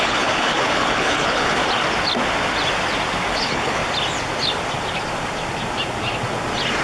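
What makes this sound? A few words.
waves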